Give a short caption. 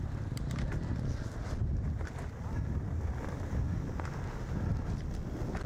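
Wind buffeting the helmet-camera microphone during a fast downhill ride on a rough dirt trail, with scattered rattles and knocks from the mountain bike jolting over ruts and rocks.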